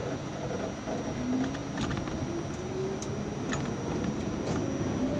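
R68A subway train pulling out of a station and gathering speed: the traction motor whine rises steadily in pitch over the train's running noise. A few sharp clicks are heard along the way.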